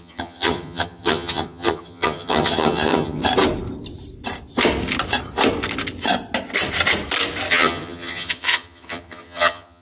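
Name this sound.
wood tapping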